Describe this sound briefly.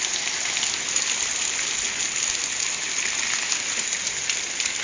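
Hailstorm: hailstones and rain pelting the patio and outdoor furniture in a steady, dense patter with many small sharp ticks of stones striking.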